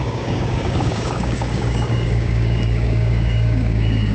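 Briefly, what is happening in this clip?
Heavy machinery's engine running steadily at a low drone.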